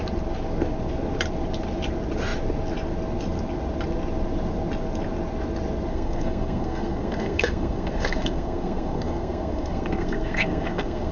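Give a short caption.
A person chewing and smacking on sticky, tendon-rich braised beef (balbakwa) eaten by hand, with short wet clicks and smacks scattered through, over a steady background hum.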